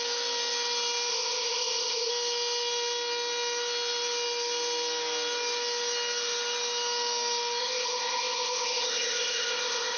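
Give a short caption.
Motorised brush cutter running at a steady high speed with an unbroken whine, cutting through dense overgrown grass.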